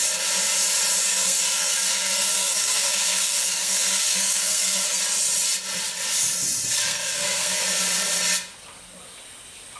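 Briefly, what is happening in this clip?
Small stationary steam engine being started.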